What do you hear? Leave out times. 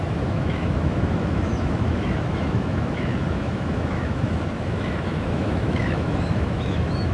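Ocean surf breaking on a rocky shore, a steady rush of waves, with short high chirps scattered throughout.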